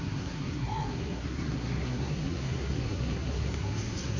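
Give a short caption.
Forest ambience.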